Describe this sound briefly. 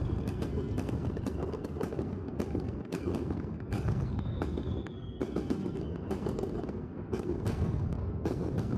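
Mascletà firecrackers going off in a dense, continuous barrage of rapid bangs.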